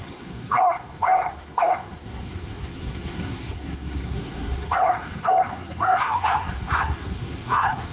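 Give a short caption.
Hunting beagle giving tongue on the hunt for a small Indian civet (dedes).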